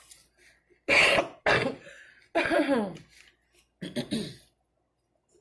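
A woman coughing and clearing her throat in a few short, loud bursts, the strongest about a second in, more around two and three seconds, and a last one about four seconds in.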